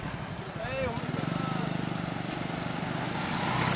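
Motorcycle engine running as the bike passes close by, growing louder from about a second in with an even, pulsing beat. A person's voice calls out briefly about half a second in.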